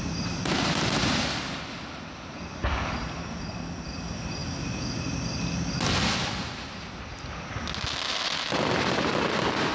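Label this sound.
fireworks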